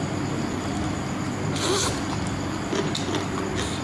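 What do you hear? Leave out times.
A person chewing a mouthful of som tam (green papaya salad) close to the microphone.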